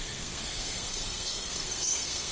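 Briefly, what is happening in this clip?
Steady high-pitched insect chorus.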